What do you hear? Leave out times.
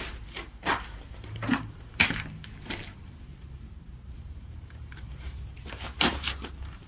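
Stone wool insulation slabs being handled and laid on a concrete floor: scattered rustling, scuffs and soft knocks over a low steady rumble.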